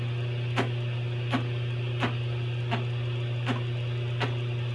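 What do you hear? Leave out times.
Steady roar of a lampworking torch flame.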